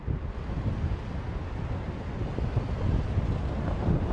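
Wind buffeting the microphone of a GoPro on a moving bicycle: a steady, loud low rumble that flutters irregularly.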